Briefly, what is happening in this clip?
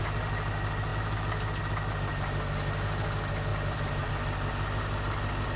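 C4 Corvette's tuned-port-injected V8 idling steadily with the hood open, with a rapid knock under the running. The owner calls it knocking terribly and says it barely wants to idle; a friend suspects a failed lifter.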